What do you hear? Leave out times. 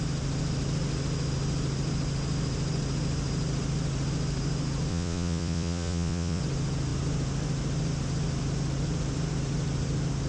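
Helicopter in flight: the steady, loud drone of the rotor and turbine engine, with a thin high whine on top.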